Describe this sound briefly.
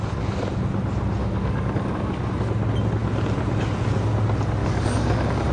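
A steady low mechanical drone, like a running engine, over a faint hiss, growing slightly louder.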